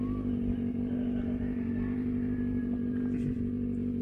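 Kawasaki ZX-25R's 250 cc inline-four engine running steadily, its pitch holding constant without revving.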